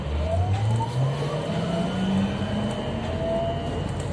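Bogdan T901 trolleybus's electric traction drive whining as the trolleybus pulls away and speeds up, several tones rising together in pitch over about three seconds.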